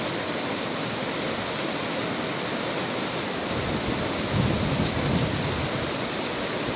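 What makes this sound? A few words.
floodwater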